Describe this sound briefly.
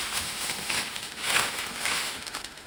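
Handling sounds: scattered clicks and knocks with crinkling of plastic packaging.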